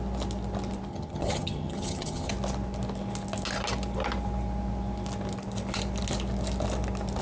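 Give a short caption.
Clear plastic shrink wrap on a figurine display box crinkling and crackling in scattered bursts as the box is handled and turned, with a few sharper clicks. A steady low hum runs underneath.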